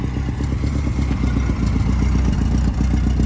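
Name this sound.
car engine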